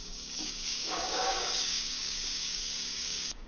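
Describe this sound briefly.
Whole bell peppers and tomatoes sizzling on a hot grill grate over charcoal.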